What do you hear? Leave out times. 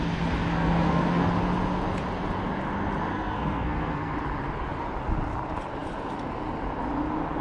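Kaabo Wolf King GT electric scooter riding at speed: wind rushing over the chest-mounted camera and tyre and road noise.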